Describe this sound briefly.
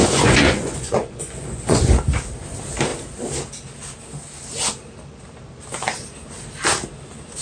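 Wax-print cotton fabric being handled and laid out on a wooden table.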